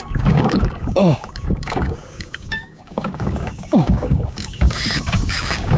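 Small fishing boat on the sea: water sloshing and slapping against the hull, with a low rumble and several sharp knocks. A few short sounds fall steeply in pitch.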